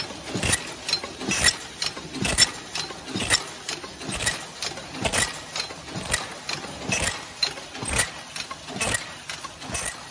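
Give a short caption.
Automatic paper cup forming machine running, its indexing turret and forming mechanism clacking in a steady, rapid rhythm of sharp knocks.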